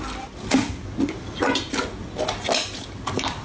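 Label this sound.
slime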